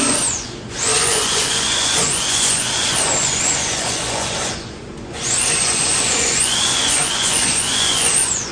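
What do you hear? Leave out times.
Handheld power tools working on wood.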